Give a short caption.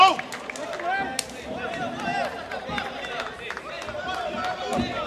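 Players and spectators calling and shouting on and around a seven-a-side football pitch.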